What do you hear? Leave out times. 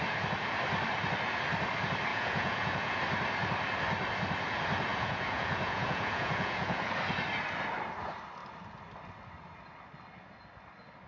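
An express passenger train passing at speed. The locomotive's horn sounds in two blasts, its pitch dropping slightly as the engine goes by. A steady rush of the coaches follows.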